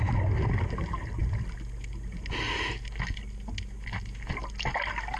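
A scuba diver breathing underwater: a burst of exhaled bubbles gurgling for about the first second and a half, a short hiss of an inhaled breath through the regulator near the middle, and scattered clicks and knocks after it.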